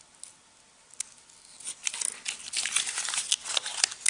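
Double-sided tape being peeled up from its strip on cardboard: quiet at first, then a run of small crackles and crinkles from about two seconds in.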